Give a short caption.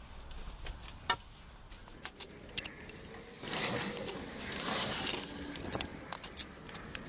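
Steel brick trowel scraping and spreading mortar and knocking perforated engineering bricks down into the bed while a course is laid, with a rapid, irregular run of sharp clinks and knocks and a few longer scrapes.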